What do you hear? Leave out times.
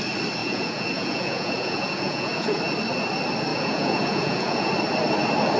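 Steady outdoor background drone.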